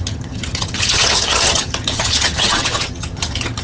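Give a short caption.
A trading-card pack's wrapper torn open and crinkled in the hands.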